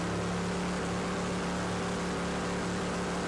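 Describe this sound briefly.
Boat mud motor running at speed.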